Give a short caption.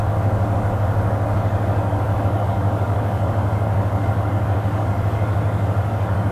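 Diesel train engine idling: a steady, unchanging low hum.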